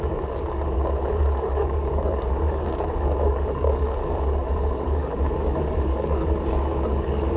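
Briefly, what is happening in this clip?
Steady rush of wind on the microphone and road noise from a moving ride, with scattered light ticks and rattles.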